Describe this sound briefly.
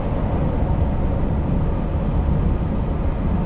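Electric limited express train running, heard from inside: a steady low rumble of wheels on rail, with faint rising motor whine as it picks up speed.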